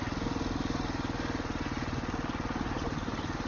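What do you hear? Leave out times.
Small motor vehicle engine running steadily under strong, gusty wind on the microphone.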